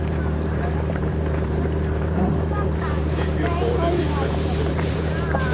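A steady, low mechanical hum that never changes pitch, with faint voices of people talking in the background.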